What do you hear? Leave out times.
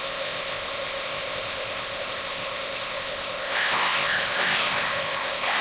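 Autogenous TIG welding arc on a stainless steel sanitary pipe fitting: a steady hiss with an even high-pitched hum.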